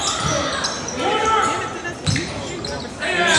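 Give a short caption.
A basketball bouncing on a hardwood gym court, repeated thuds through the play, with indistinct shouts from players and spectators in a large gym.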